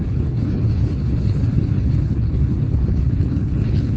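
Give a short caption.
Steady low rumble inside the cabin of an Airbus A330-300 on final approach: engine and airflow noise heard from a window seat behind the wing.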